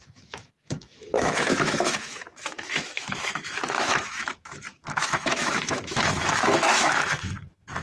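Paper rustling and crinkling as a folded instruction sheet is opened and handled. It comes on and off from about one and a half seconds in until about seven and a half seconds in.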